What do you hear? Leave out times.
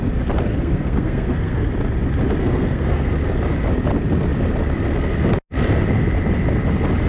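Motorcycle engine running while riding along a dirt road, its pitch rising and falling with the throttle, with wind rushing over the microphone.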